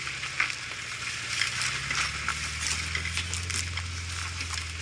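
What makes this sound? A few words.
vehicle engine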